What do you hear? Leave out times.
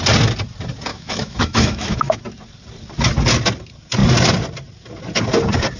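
Spanner clicking on bolts and the sheet-metal rear cover panel of a Komatsu PC210 excavator cab knocking and scraping as it is unbolted and taken off. Irregular clicks and knocks throughout.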